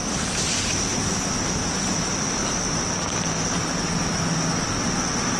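A summer chorus of insects outdoors: a steady, high-pitched trill that holds unbroken.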